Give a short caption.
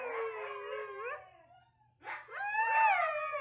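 Several Siberian huskies howling together, long wavering howls that slide up and down in pitch and overlap one another, with a few short breaks between rounds.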